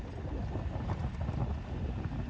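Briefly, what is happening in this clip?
Safari vehicle driving over a rough gravel road: a steady low rumble of engine and tyres, with scattered knocks and rattles from the stones, and wind buffeting the microphone.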